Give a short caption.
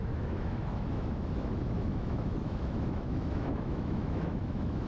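Wind buffeting the microphone of a moving car, with road noise beneath: a loud, steady low rumble.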